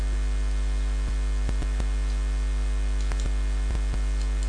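Steady electrical mains hum with several evenly spaced tones, with a few faint scattered clicks; it cuts off suddenly near the end.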